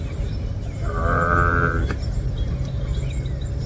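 A man's voice drawing out one long, bleat-like syllable ("All...") for about a second, over a steady low background rumble.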